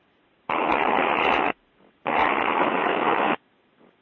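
Helicopter crew intercom keyed open twice without words, each time for about a second, passing the MH-60 Jayhawk's cabin noise as a rushing hiss that starts and stops abruptly.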